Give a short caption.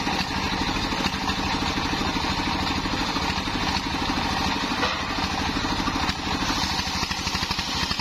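Homemade circular sawmill running steadily: its single-cylinder stationary engine chugs at an even pace while the circular blade rips lengthwise through a waru log.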